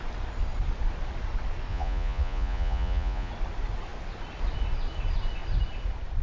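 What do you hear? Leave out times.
Steady rushing of river water, with heavy low rumble underneath.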